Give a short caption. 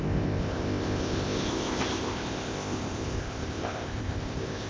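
Sea surf breaking and washing over rocks, with wind buffeting the microphone.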